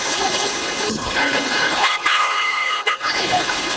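A vehicle horn sounds one steady honk lasting about a second, past the middle, over busy street noise.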